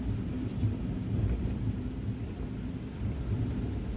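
Steady low rumble inside a vehicle driving through heavy rain on a wet highway, with a fainter hiss of rain and tyres on the wet road.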